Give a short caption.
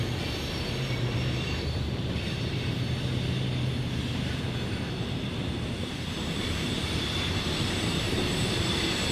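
Canadian Pacific freight train of covered grain hopper cars rolling through a curve.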